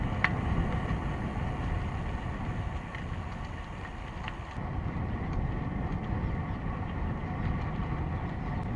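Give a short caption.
Wind buffeting the microphone of a bicycle-mounted camera while riding, with tyre and road noise under it: a steady, loud rushing with a deep low rumble.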